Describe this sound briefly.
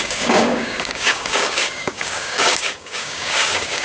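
Hands rubbing and shaping soft dough into balls on a floured wooden board: a steady dry rubbing and brushing, with a few sharp knocks on the board.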